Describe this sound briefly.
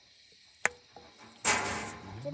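Glass canning jars of tomatoes being lowered one by one into a stainless-steel water-bath canner of hot water.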